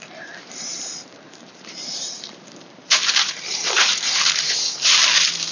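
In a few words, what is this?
corn husks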